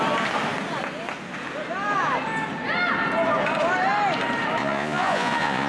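Spectators' raised voices calling out in an echoing ice arena, over the steady scrape of skates on ice. There are a couple of sharp hockey stick and puck clacks about half a second in, and the calling picks up from about one and a half seconds in.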